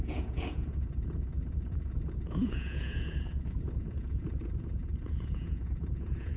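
Boat motor running steadily at trolling speed: a low, even rumble. A brief higher-pitched noise comes about two and a half seconds in.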